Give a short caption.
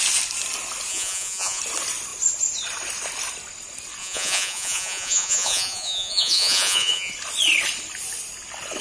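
Shallow pond water splashing and sloshing as a seine net is dragged through it by men wading, with small birds chirping.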